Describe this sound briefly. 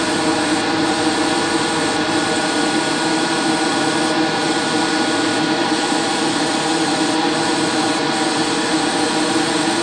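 Gravity-feed airbrush spraying paint in a steady hiss, with about a dozen brief breaks in the hiss, over a steady motor hum.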